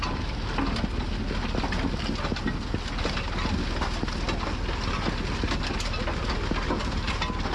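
Massey Ferguson 711 potato harvester digging: a steady, dense clattering and rattling of its chain elevator, soil and stones, over the low running of the tractor's engine.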